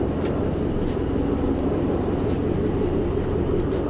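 A car running, a steady loud low rumble of engine and road noise.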